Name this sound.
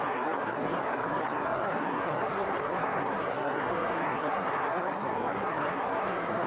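wind noise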